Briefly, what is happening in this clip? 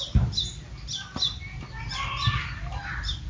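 Chickens in the yard: a rooster crowing.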